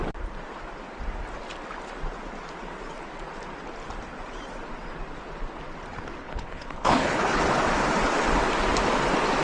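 Shallow, rocky mountain stream running, a steady rush of water that turns suddenly louder about six and a half seconds in, where white water breaks over a riffle.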